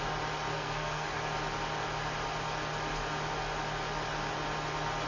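Steady electrical mains hum with hiss underneath, unchanging throughout; the crochet hook and yarn make no sound that stands out.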